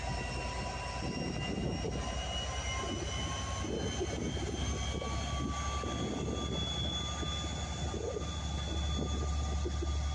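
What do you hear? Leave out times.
Class 57 diesel-electric locomotive pulling away under power.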